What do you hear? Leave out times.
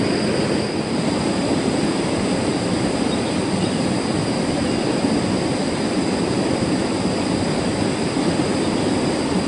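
Steady rush of a fast-flowing rocky river pouring through rapids, an unbroken roar of water.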